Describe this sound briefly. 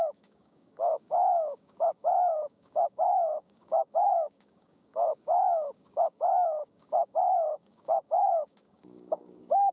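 Spotted dove giving its repeated bowing coo ('gù').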